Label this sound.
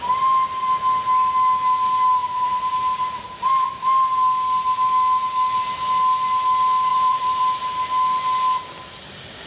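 steam whistle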